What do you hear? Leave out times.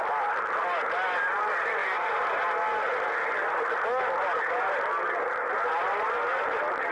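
A distant station's voice coming in over a President HR2510 transceiver's speaker: thin, narrow-band radio speech with noise around it, too unclear to make out words.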